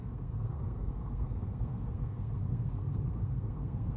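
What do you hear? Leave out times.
Car driving along a road, recorded from an onboard camera: a steady low rumble of tyres and engine.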